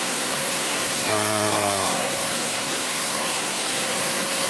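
Waterfall pouring steadily into a rock pool, a constant rushing of water. A person's voice sounds briefly about a second in.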